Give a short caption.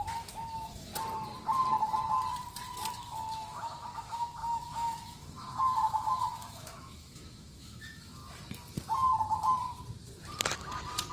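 Zebra doves (perkutut) cooing: bout after bout of rapid, bubbling coo notes with short pauses between. There are a few sharp clicks.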